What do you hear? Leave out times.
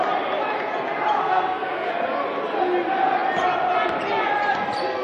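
A basketball being dribbled on a hardwood court during live play, with voices echoing around the arena.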